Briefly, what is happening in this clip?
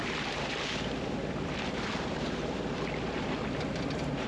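Water rushing and splashing along the hull of a 1965 Alberg 30 sloop under way, with wind buffeting the microphone. A steady low hum runs underneath, and a few louder splashes come through.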